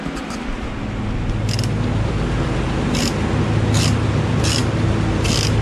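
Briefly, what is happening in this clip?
Screwdriver tightening a screw on a motorcycle battery terminal.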